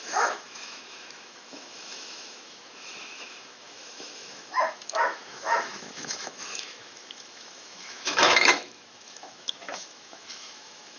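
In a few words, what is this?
dog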